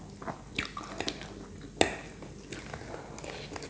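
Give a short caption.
Close-up eating: a person chewing mouthfuls of stir-fried pancit canton noodles with chicken, with scattered short clicks and taps of a fork on the plate.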